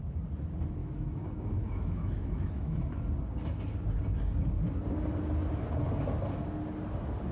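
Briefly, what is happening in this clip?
Running noise of a 485-series electric train heard inside the passenger car: a steady low rumble from the wheels and bogies with a faint steady hum.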